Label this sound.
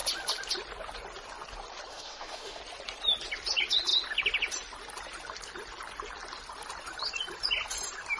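birds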